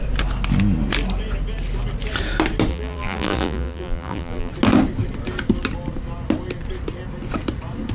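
Hard plastic trading-card cases clicking and tapping as they are set down and slid against each other on a cardboard box: a handful of short, sharp clicks, the loudest about five seconds in.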